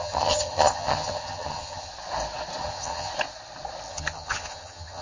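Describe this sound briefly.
Water rushing along the hull of a Cherub sailing skiff moving fast.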